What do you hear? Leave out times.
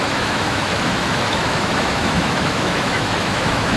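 Steady, even rush of flowing water with no distinct events.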